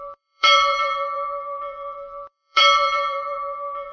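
A bell-like chime effect struck twice, about two seconds apart. Each ring fades slowly and is cut off abruptly.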